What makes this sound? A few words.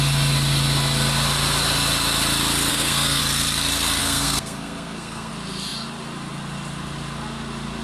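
mini loader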